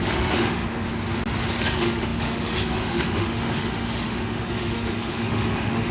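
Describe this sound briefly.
GEU-40 diesel-electric locomotive running at speed, heard from inside its cab: a steady engine drone with a low hum over continuous wheel-and-rail noise.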